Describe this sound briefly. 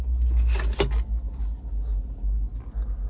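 Plastic clicks and snaps of a 1997 Lexus LX 450's pop-out dash cup holder being pushed, released and handled.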